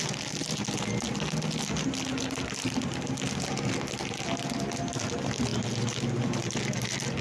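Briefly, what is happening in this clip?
Foil-lined plastic snack wrapper crinkling as it is torn and twisted open by hand, a continuous patter of small crackles.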